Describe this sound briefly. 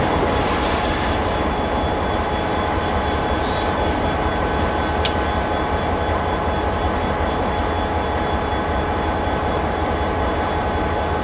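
Freight cars moving in a railyard.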